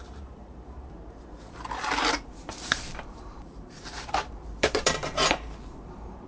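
Flat Kydex plastic sheets and a knife being handled on a wooden workbench. A sliding rub comes about two seconds in, then a single click, and a short clatter of light knocks around six seconds.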